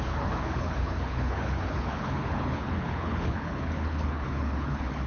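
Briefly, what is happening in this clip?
Road traffic on a busy city street: a steady rumble of cars passing.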